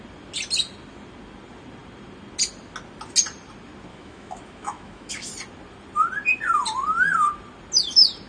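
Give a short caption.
African grey parrot giving a scattered string of short, high chirps and squeaks.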